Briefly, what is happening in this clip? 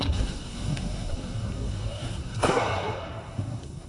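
Steady low rumble of a car interior.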